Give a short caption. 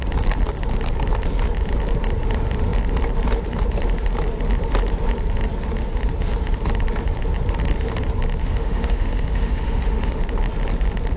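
Wind rumbling on the microphone of a camera riding along on a cyclocross bike as it rolls over bumpy grass and dirt.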